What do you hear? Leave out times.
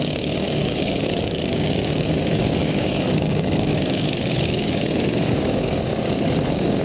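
Riding lawn mower engine running steadily close by, with other mowers' engines running around it; a loud, even engine drone with no clear crashes standing out.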